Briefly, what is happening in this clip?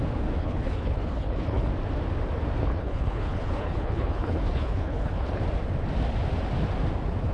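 Car driving, with a steady rumble of engine and tyres and wind buffeting the microphone.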